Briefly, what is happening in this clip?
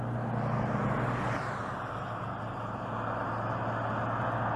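Electric wheelchair's drive motor running steadily as it rolls along the road, a constant low hum under a steady rushing noise.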